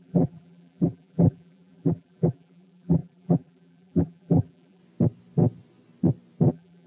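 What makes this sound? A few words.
heartbeat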